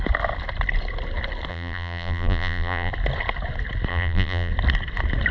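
Sea water heard through a submerged action camera's microphone: a muffled low rumble with a dense crackle of small clicks and ticks. There is a louder click about two and a half seconds in, and a sharp knock near the end.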